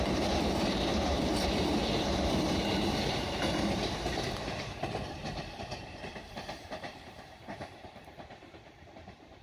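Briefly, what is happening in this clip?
EF81 electric locomotive towing an E531 series train across a steel girder bridge: a loud rumble of wheels with the clickety-clack of rail joints.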